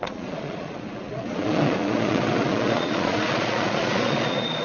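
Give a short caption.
Jeep Wrangler engine revving hard under load as it ploughs through a mud bog pit, tyres churning through the mud.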